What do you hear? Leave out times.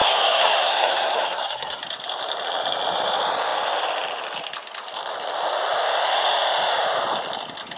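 Simulated truck engine sound from a PRC QX-4 mini rock crawler's onboard sound module, played through its small speaker, revving up and dropping back several times as the throttle is worked, together with the whine of its electric drive.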